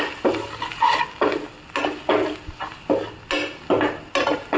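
A metal spoon stirring and scraping fried onions and ground spices around a non-stick kadai, in quick, regular strokes about three a second.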